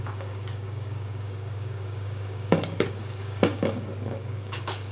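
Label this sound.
ladle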